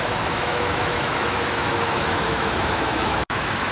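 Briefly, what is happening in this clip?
Steady hiss of freeway traffic on rain-soaked pavement: tyres of passing cars and trucks spraying water, broken by several brief dropouts.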